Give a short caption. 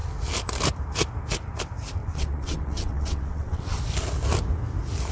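Hairbrush strokes through long hair.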